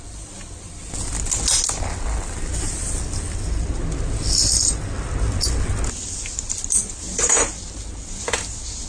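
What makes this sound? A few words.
metal parts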